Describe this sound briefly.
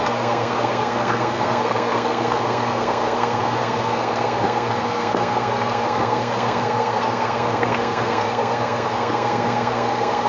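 Water boiling in a pan with raw rice heaped in it, a steady bubbling over a steady low hum.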